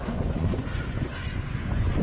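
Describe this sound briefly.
A model jet turbine engine whining, its high pitch climbing slowly and steadily as it spools up, over a loud low rumble.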